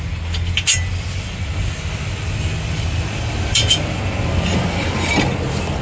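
A few sharp metallic clicks and clinks as the steel brake caliper bracket is handled and lifted off the front rotor, over a steady low background rumble.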